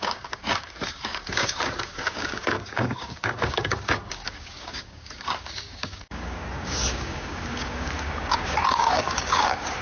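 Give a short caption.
Hard ice being bitten and crunched between the teeth: a fast, irregular run of sharp cracks and crunches.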